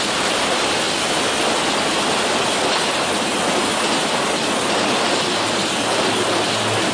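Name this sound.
freight train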